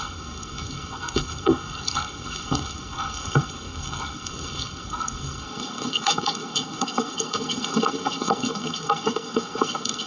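Silicone pastry brush dabbing and spreading beaten egg over a soft fish mixture in a metal baking tray: soft, scattered taps and clicks that come more often from about halfway on, with one sharper tap there.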